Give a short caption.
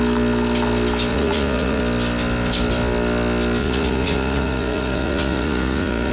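Espresso machine's vibratory pump humming steadily through a shot extraction.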